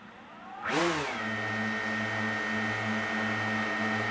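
DJI Mavic Air quadcopter's motors revving on a table with Master Airscrew low-noise propellers fitted. They spin up quickly about a second in, hold a steady high-pitched whine, and the pitch starts to rise and fall near the end. These propellers give a lower-pitched whine, which makes the drone sound softer.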